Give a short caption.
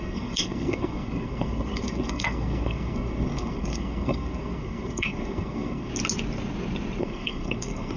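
Close-miked chewing of amala, okra soup and roasted chicken, with irregular sharp wet mouth smacks.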